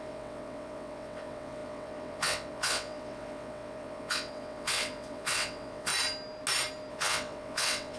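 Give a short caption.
Hammer blows on a punch driving a hole through a red-hot steel bar over a bolster plate on the anvil.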